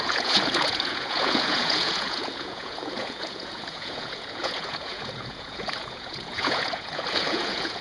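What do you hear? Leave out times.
Small sea waves washing over and splashing against a low rock ledge.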